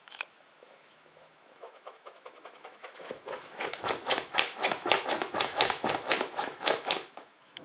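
Husky digging and pawing at a cloth sheet: rapid scratching and rustling of claws on fabric, building about one and a half seconds in and stopping abruptly about a second before the end.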